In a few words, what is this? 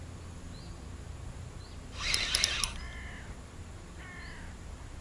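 fishing reel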